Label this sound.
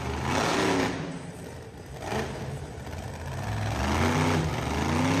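monster truck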